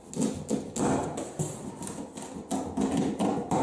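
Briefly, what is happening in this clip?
Cardboard shipping box being cut open: the plastic strapping and tape are cut and the cardboard flaps pulled apart, an irregular run of sharp clicks, scrapes and tearing sounds.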